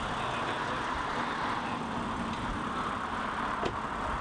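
Steady vehicle noise from a pickup truck running close by, with a faint click near the end.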